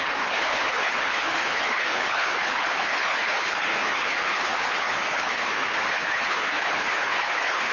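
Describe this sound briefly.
Concert-hall audience applauding loudly and steadily.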